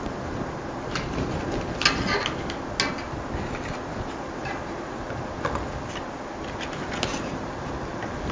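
Thick card being creased and folded along a steel ruler's edge: scattered sharp clicks and crackles at irregular intervals, loudest about two and three seconds in, over a faint steady hiss.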